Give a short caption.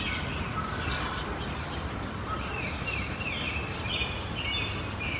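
Small birds chirping in quick, repeated short notes almost without pause, over a low steady rumble.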